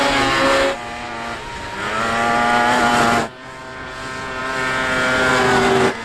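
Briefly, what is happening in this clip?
Racing snowmobiles passing one after another at speed, each engine's whine swelling as it comes by and bending in pitch as it passes. Several short passes follow each other, with the sound cutting off abruptly between them.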